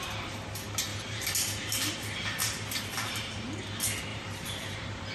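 Galahs (pink cockatoos) in a cage making scattered light clicks and taps, with a few faint short squeaks, over a steady low hum.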